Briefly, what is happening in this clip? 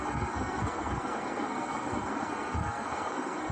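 A steady background hum and hiss, with soft irregular bumps as a hand colours paper with a pink pastel.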